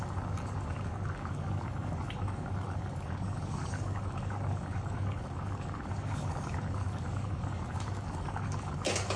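Coconut-cream sauce with prawns bubbling at a simmer in a pan on a gas stove: a steady fine crackle over a low hum. There is a single sharp knock near the end.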